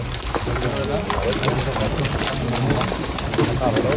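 A group of police officers talking over one another, indistinct, with scattered small clicks and knocks and one sharper click about three and a half seconds in.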